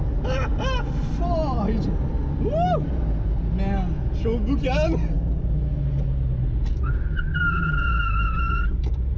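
Steady low rumble of the Jetta Mk1's 3.6-litre VR6 engine and drivetrain, heard from inside the stripped, roll-caged cabin as the car rolls along, under excited laughing and whooping. Near the end a steady high beep sounds for about two seconds.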